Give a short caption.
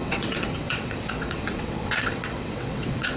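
Hard plastic action-camera mount parts clicking and tapping as they are handled and fitted together by hand.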